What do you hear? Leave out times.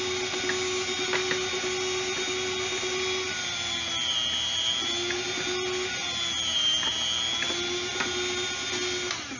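Electric food slicer's motor and spinning blade running with a steady hum, dipping briefly in pitch a few times, with scattered light clicks.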